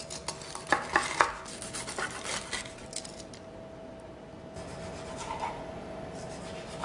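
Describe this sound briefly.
Food-prep sounds.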